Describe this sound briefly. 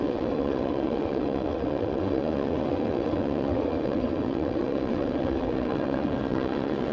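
Tank cars of a fast-moving freight train rolling by, their steel wheels running on the rails in a steady, loud rumble.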